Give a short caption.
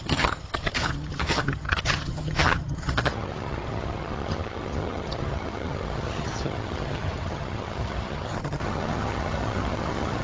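Mountain stream rushing steadily over its stony bed.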